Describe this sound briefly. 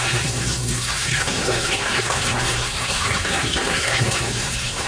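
Panasonic top-loading washer with water pouring steadily from the outlet at the top of the tub and splashing onto the wet clothes. A steady low hum runs underneath.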